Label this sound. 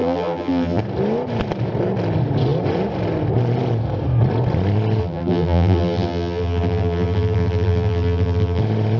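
car engine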